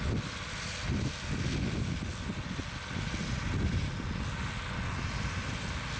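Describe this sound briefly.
Ford TW-35 tractor's six-cylinder turbocharged diesel engine running steadily under load as it pulls a cultivator through ploughed soil.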